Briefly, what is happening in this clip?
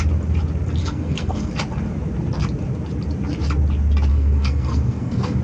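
Close-up chewing and wet mouth clicks of a person eating yellow rice by hand, coming irregularly many times over, with a low steady hum underneath.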